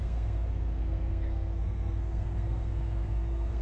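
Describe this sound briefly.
Loud Volvo B7TL double-decker's diesel engine and drivetrain running on the move, a deep rumble with a steady whine.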